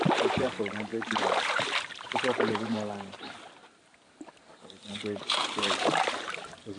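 Men's voices talking indistinctly, with a brief near-silent pause about halfway through.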